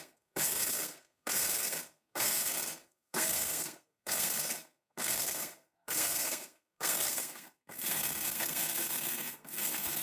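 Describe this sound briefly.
750-watt Sahara mixer grinder grinding dried turmeric into powder.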